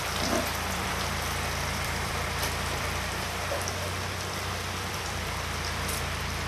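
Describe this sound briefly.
Raw jackfruit sticks deep-frying in hot oil: a steady sizzle and crackle of bubbling oil.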